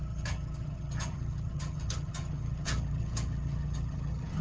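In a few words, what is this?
truck engine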